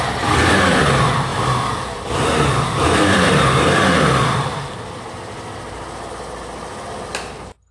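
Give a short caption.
Hero Glamour XTEC 125's 125cc single-cylinder air-cooled engine, heard at the exhaust, revved in neutral: about four rising and falling blips of the throttle.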